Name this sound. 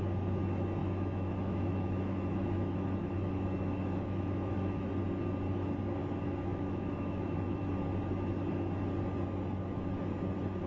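aircraft engine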